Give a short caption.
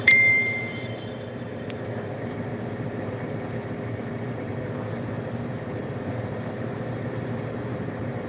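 Steady low background hum.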